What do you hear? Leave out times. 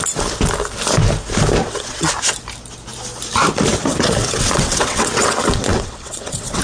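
A pit bull scratching and pawing at a cardboard mailing box, tearing at it. There are irregular claw scrapes, knocks and rips on the cardboard.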